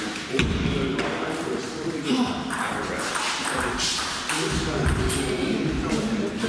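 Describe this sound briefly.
Table tennis rally: a string of sharp clicks of the ball against the bats and the table, ringing a little in a large hall, over background talk.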